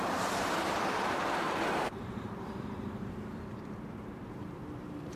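Car passing close by, its road noise swelling for about two seconds and cutting off suddenly, followed by a steady low engine and road hum heard from inside a moving minivan.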